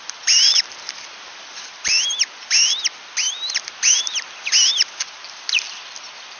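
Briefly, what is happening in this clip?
Ospreys calling.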